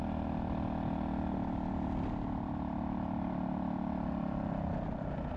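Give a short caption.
Tillotson 225 cc single-cylinder four-stroke engine on a Trailmaster MB200X minibike running at steady cruising revs.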